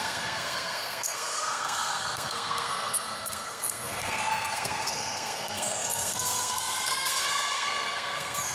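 Basketball game on a hard indoor court: a ball bouncing, with two sharp thuds about one and three seconds in, over a steady background of players' and spectators' voices and short high squeaks.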